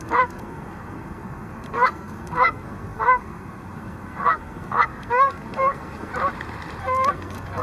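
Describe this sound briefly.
Canada goose honking over and over.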